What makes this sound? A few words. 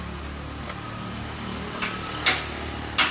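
spatula on pan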